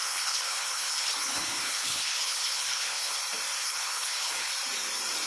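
Pieces of tilapia sizzling steadily in hot oil in a wok with sautéed garlic, ginger and tomato, the fish searing before water is added. A few soft knocks come up from the pan about one and a half, three and a half and four and a half seconds in.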